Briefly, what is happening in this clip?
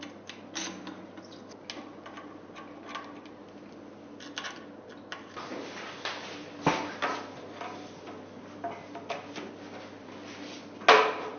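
Metal lab equipment being handled: cable connectors and fittings clicking, clinking and rattling in irregular knocks.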